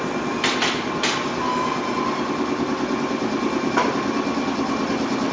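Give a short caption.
JR Kyushu 415 series AC/DC electric train running, a steady rumble of wheels and running gear with a few sharp clicks.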